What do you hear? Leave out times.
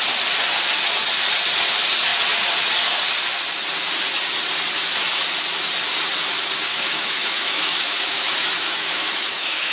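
Pet food production machinery running, with dry kibble pouring and tumbling through stainless hoppers and a rotating coating drum: a dense, even rushing hiss.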